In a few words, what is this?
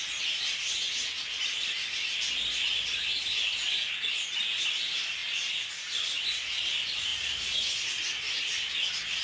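budgerigar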